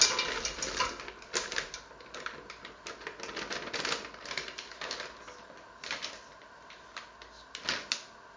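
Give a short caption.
Plastic bag crinkling and rustling as mixed vegetable pieces are tipped from it into a stainless steel pot, with scattered clicks and knocks.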